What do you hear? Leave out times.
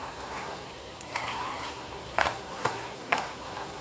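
Vacuum cleaner running as its floor head is pushed over a mat and concrete floor, sucking up scattered small crunchy debris that clicks and rattles irregularly up the wand, with a few louder clacks.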